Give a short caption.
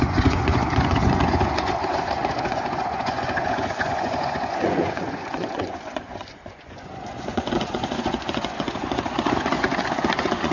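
Eureka Picobello 151 fully mechanical push sweeper rolling over concrete paving stones, its wheel-driven brushes spinning and sweeping debris with a dense, rapid clatter and a steady whir.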